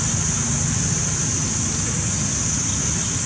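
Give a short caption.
Steady outdoor background of a constant high-pitched hiss over a low rumble.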